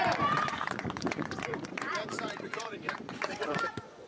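Several voices shouting and cheering excitedly, mixed with scattered claps. The sound cuts off suddenly at the end.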